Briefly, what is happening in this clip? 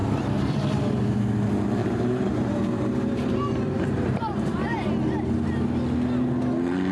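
Several four-cylinder dirt-track race car engines running steadily at low speed as the cars circle the track together.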